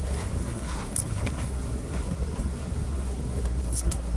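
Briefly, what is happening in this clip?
Airliner cabin noise as the jet rolls on the ground after landing: a steady low rumble of engines and wheels, with faint scattered rattles of cabin fittings.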